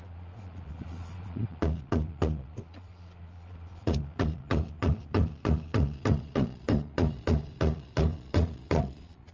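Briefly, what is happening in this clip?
A screwdriver tapping a fuel pump's lock ring round to lock it in the tank: three taps.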